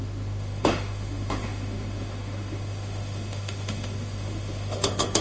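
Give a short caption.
A metal ladle and strainer clink against steel kitchenware.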